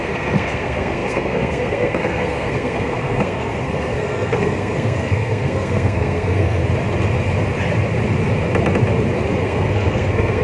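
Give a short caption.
Passenger train running, heard from inside the carriage.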